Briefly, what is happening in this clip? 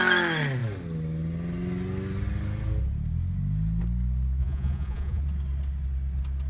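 Car engine idling.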